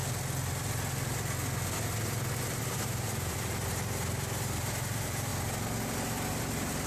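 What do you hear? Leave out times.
Engine of a 1948 Jaeger concrete mixer running steadily at an even speed.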